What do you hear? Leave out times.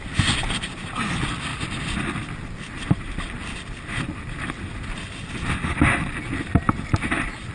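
Stand-up paddleboard paddle dipping and pulling through calm river water, with splashing and dripping in swells, and a few sharp knocks.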